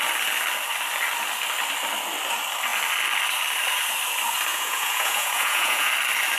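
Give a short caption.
Aerosol can of squirty whipped cream spraying a topping onto a latte: a steady hiss.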